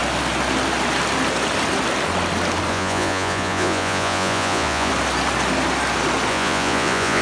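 Shallow rocky river rushing over boulders and gravel in small rapids: a steady rush of water.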